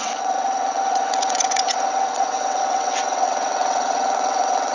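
A motor running steadily with a strong high hum and several overtones, its pitch sliding down briefly right at the start; it cuts off abruptly near the end.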